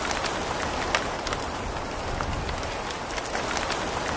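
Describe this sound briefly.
Steady rainfall: a constant hiss of rain with many sharp, scattered drop ticks.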